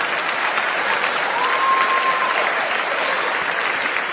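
Large theatre audience applauding steadily, with one short held whistle from the crowd about halfway through.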